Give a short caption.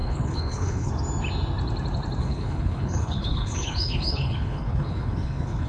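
Birds chirping and calling in short, scattered notes over a steady low background noise, with a few busier clusters of calls spread through.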